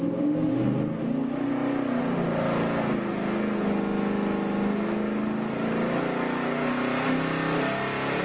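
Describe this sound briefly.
Chrysler 408 cubic-inch stroker small-block V8 with a Weiand tunnel ram and Holley XP carburettors running on an engine dyno. It runs steadily at low revs.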